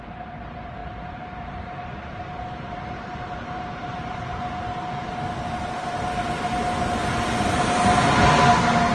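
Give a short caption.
Electric-hauled ÖBB EuroCity train running into the station.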